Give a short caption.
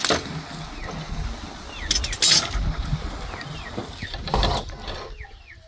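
Metal kebab skewers clicking and knocking against the rim of a charcoal grill as they are turned, a few irregular sharp clinks, with faint bird chirps in the background.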